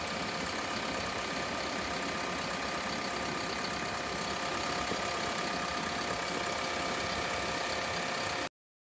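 Caterpillar CS66B vibratory soil compactor's diesel engine idling steadily, heard up close in the open engine compartment, with a steady whine over the running. The sound cuts off abruptly near the end.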